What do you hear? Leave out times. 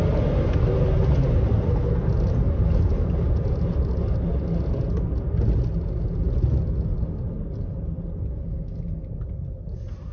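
VW Up! 1.0 MPI three-cylinder engine, its intake resonator removed, pulling hard from inside the cabin.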